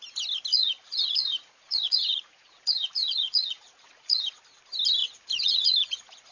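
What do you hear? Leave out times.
A colony of white-eyes (kecial kuning) chattering together.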